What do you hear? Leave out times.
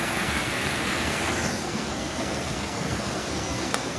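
Fast river water rushing and splashing over rocks and small cascades, a steady rush.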